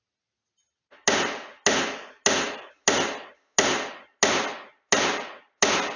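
Eight evenly spaced strokes of a hand tool worked in the woodworker's hand, about one and a half a second, each starting sharply and fading out over about half a second; they begin a little under one and a half seconds in.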